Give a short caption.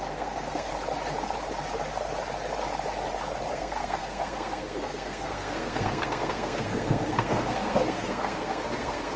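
Water swirling and rushing steadily in a whirlpool.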